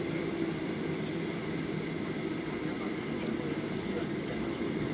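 Steady drone of a Boeing 737-800 airliner heard from inside the cabin, with a constant low hum and a thin steady high tone. A few faint ticks come through.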